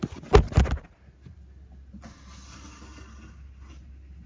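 Handling noise from a tablet's built-in microphone: two loud knocks about half a second in, then faint rubbing over a low hum, and a brief scuffle near the end as the device is moved with its lens covered.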